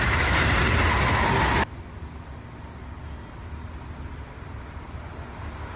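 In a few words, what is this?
train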